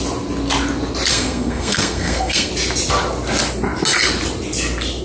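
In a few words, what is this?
cutlery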